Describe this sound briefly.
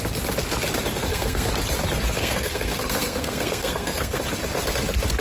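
Small wheels of a wire shopping trolley rattling over paving stones, a faint, rapid, continuous clatter.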